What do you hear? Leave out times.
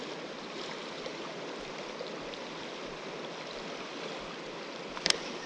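Steady rushing of a river running high and fast.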